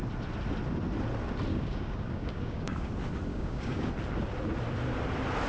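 Off-road vehicle engine running steadily while driving, under loud wind buffeting on the microphone.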